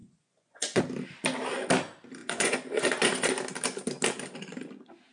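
Metal fidget spinners clattering against each other on a table in a rapid, irregular rattle of clicks over a faint hum. It starts about half a second in and stops shortly before the end.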